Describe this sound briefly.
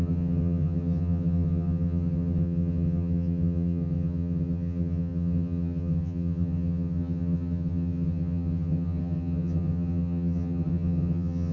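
Airbus A320's jet engines at idle, heard inside the cabin as a steady low rumble while the plane taxis and holds before takeoff.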